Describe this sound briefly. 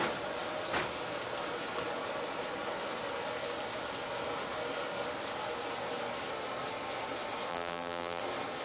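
Hands rubbing salt into a slab of raw pork belly in a stainless steel tray, a steady gritty scrubbing.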